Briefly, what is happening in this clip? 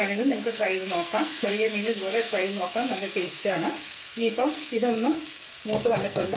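Chopped onions sizzling in a non-stick frying pan as a spatula stirs them.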